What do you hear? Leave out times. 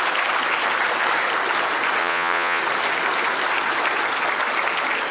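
Large audience applauding.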